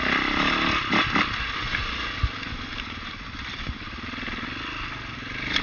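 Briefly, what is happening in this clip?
Enduro dirt bike ridden over a rough forest trail.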